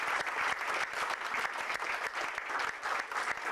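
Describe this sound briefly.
Audience applauding: a roomful of people clapping steadily and loudly.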